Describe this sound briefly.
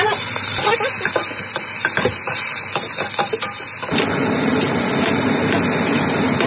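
Pork sizzling in a hot pot as it is stir-fried with a wooden spatula.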